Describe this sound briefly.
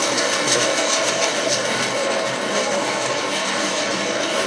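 Vintage Craftsman 12-inch bandsaw (model 103-24250) running steadily with a constant whine, while an oil stone is held against the back edge of the moving blade to hone it smooth, adding a steady scraping hiss.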